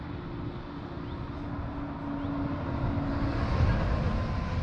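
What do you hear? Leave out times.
Scania Citywide BEV battery-electric bus driving past.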